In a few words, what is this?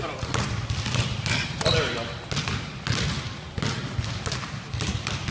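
basketball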